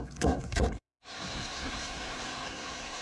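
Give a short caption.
Chicken pieces sizzling as they fry in a pan.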